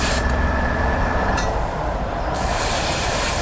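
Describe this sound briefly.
Airbrush spraying paint onto a small plastic model propeller, its hiss of air and paint stopping and starting in many short and long bursts.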